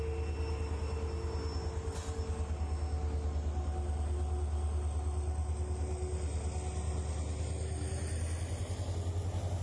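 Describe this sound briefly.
WDP4 diesel locomotive's 16-cylinder two-stroke EMD engine pulling hard as the train accelerates out of the station, a deep steady drone with a high whine that climbs slowly in pitch. The coaches follow, their wheels clattering over the rail joints as the sound fades gradually.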